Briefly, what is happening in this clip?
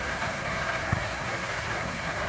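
Steady rush of rinse water draining from an RV black tank through a clear sewer elbow into the sewer hose while the tank is flushed.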